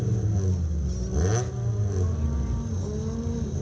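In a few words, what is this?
race car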